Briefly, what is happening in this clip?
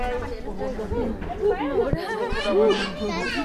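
Many children's voices chattering and calling out at once, high-pitched and overlapping, with no single voice standing out.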